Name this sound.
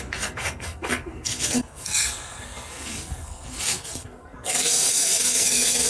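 tap water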